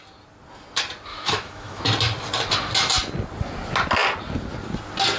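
Stainless steel autoclave and its parts being handled: after a quiet first second, a string of irregular light clinks and knocks.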